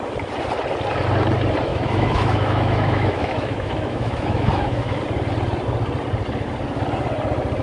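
Honda Unicorn 150 motorcycle's single-cylinder engine running as it is ridden, getting louder about half a second in, with wind noise on the microphone.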